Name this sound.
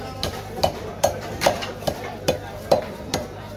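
fish cutting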